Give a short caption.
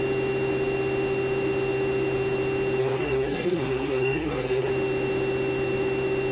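Model airplane's motor and propeller whining steadily, heard from the onboard camera.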